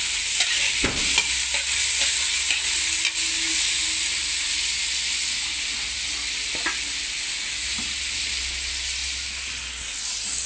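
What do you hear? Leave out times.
Small tomatoes sizzling in hot oil in a metal wok over a wood fire, a steady frying hiss.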